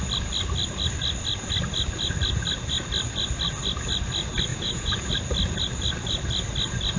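Night insects calling: an even, high-pitched chirp about four times a second over a steady higher drone, with low background noise underneath.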